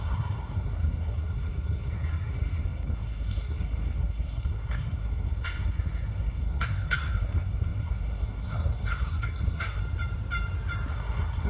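Turkey calls: a few sharp single clucks, then a quick run of about six yelps at a steady pitch near the end, over a steady low rumble.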